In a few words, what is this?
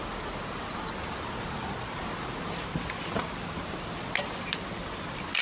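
clicks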